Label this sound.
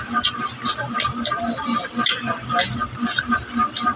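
chewing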